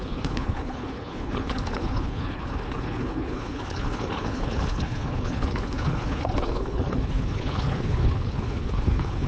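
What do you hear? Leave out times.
Mountain bike rolling fast over a dirt fire road, with tyre rumble, rattles from the bike and wind on the handlebar camera's microphone.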